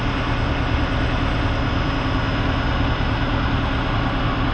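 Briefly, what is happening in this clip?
Heavy semi truck diesel engines idling steadily.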